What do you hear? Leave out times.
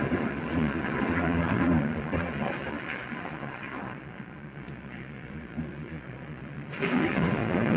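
SANY excavator running and working its bucket through broken quarry rock, with the scrape and clatter of stones.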